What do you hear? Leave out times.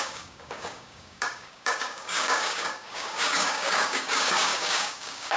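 Metal rods and hard plastic parts of a flat-pack shoe rack clattering and clinking as they are handled and moved about, in irregular runs.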